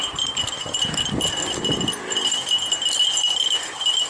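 Small bells on beagles' collars jingling continuously as the dogs work through the grass, a steady high shimmer.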